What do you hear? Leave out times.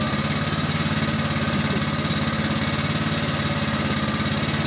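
Stand-on leaf blower running steadily: an engine hum under the rush of air from the blower fan.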